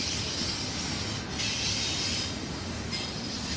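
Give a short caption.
BNSF double-stack intermodal train rolling past close by.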